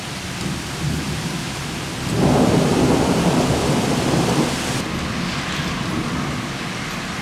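Thunder rumbling over steady rain: a low roll swells suddenly about two seconds in, stays loudest for a couple of seconds, then fades back into the rain.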